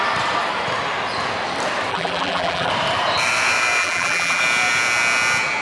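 A buzzer sounds for about two seconds, starting about three and a half seconds in and cutting off suddenly, over the steady hubbub of a busy gym.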